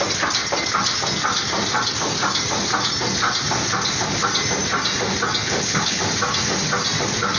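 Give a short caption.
DP-AW-1200H pneumatic chicken-cage mesh welding machine running in automatic operation: a fast, even clatter from its welding and wire-feed mechanism over a steady hiss of compressed air.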